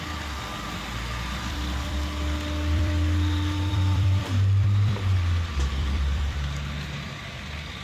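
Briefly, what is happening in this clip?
Model trains running on a large Märklin layout: a steady whir of small electric locomotive motors and wheels on track.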